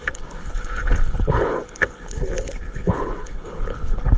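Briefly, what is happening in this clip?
Underwater sound picked up by a camera in its waterproof housing while a spearfisher dives: water swishing and rumbling against the housing, with scattered clicks and short low tones.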